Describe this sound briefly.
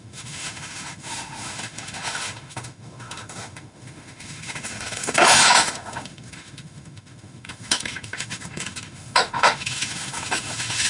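Handling noise as white polystyrene foam packing blocks are worked off a KitchenAid stand mixer: foam rubbing, with clinks and knocks of the mixer's metal parts.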